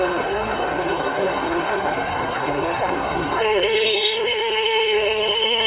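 Ride noise of a motorbike moving through street traffic, a steady rush of engine and wind. About three and a half seconds in, a vehicle horn sounds one long blast of a bit over two seconds and cuts off suddenly.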